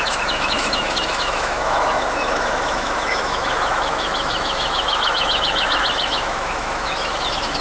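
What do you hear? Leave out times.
Several wild birds singing and calling over a steady background hiss: short high chirps, fast repeated trills and a falling series of notes.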